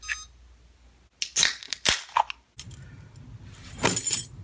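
A few sharp metallic clinks, like a belt buckle being undone, then cloth rustling as trousers drop, with a louder clatter as they land about four seconds in.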